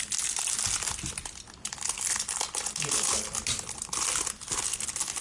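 Plastic wrapper of a trading-card pack crinkling in the hands as the pack is worked open, with a brief lull about one and a half seconds in.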